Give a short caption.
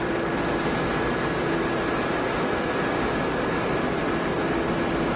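New York City subway train running through the tunnel.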